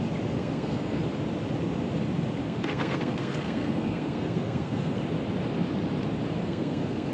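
Steady wind buffeting the microphone outdoors: a continuous low rumbling noise with no distinct events.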